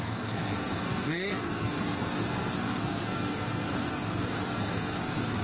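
Commercial cold room condensing unit running steadily: the 7 HP R22 compressor and its condenser fan give a steady hum with a fan rush. It is running on a full refrigerant charge, near the end of its cooling cycle as the room approaches its 0 °C cutoff. A brief voice sound about a second in.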